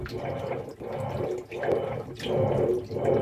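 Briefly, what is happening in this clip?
Whirlpool Cabrio top-load washer agitating a deep-water wash with its lid open.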